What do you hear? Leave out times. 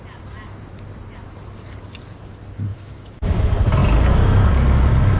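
A quiet stretch with a steady high-pitched drone over a low hum.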